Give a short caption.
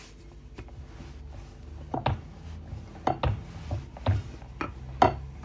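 Wooden rolling pin rolling out bread dough on a floured wooden board: irregular knocks and rubbing as the pin and hands work the dough against the board.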